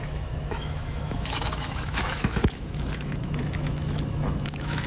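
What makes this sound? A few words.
plastic wrapper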